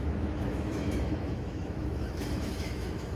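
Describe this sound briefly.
MTR M-Train electric multiple unit running through a tunnel, heard from inside the carriage: a steady low wheel-and-track rumble with a faint motor hum.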